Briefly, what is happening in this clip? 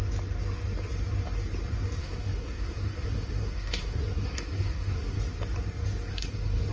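Close-up chewing and biting of crisp fried pastry snacks (samosa and kachori), with a few sharp crunches scattered through, over a steady low hum.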